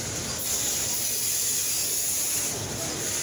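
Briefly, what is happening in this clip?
Freight train of boxcars and tank cars rolling past at close range: a steady rumble of steel wheels on the rails, with high-pitched wheel squeal coming and going.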